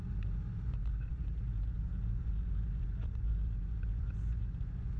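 Outboard motor on an inflatable boat running at a steady idle: a constant low hum.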